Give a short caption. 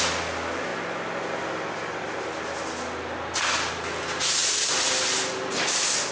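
Airless paint spray gun hissing as it sprays water-based satin enamel, in bursts as the trigger is pulled and released.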